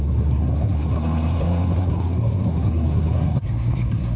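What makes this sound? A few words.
truck engine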